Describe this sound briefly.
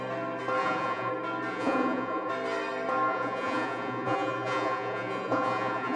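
Church bells in a tower ringing together in a continuous peal.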